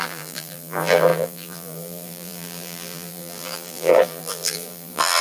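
Close-up mouth sounds of sipping and swallowing a shot of liquor from a small glass, with small lip clicks. A short sharp sound comes about three and a half seconds in, and a loud burst of noise about half a second long comes near the end.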